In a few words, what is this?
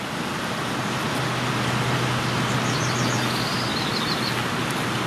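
outdoor ambience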